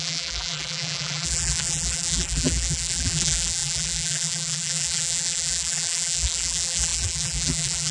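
Ćevapi (skinless minced-meat sausages) sizzling on a hot grill grate, a steady hiss that grows louder about one and a half seconds in.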